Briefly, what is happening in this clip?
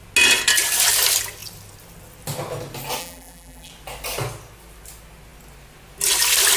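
Water poured into a metal idli steamer pot in four short splashing pours.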